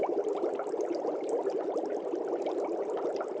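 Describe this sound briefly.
Fish tank water bubbling steadily: a dense, unbroken stream of small bubbles popping.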